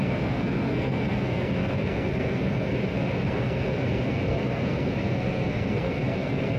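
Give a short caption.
Steady, even rushing noise from inside a moving airport apron bus: its engine and running noise, unchanging in level, with no separate knocks or calls.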